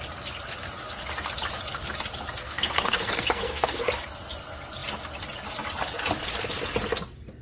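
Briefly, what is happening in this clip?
Kitchen tap running into a sink while raw snapper is rinsed by hand in a plastic bowl.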